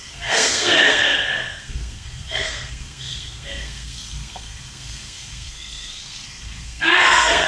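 Sharp, breathy puffs of a person's breath, like snorts or gasps, close to the microphone: a loud one about half a second in, fainter ones between, and another loud one near the end.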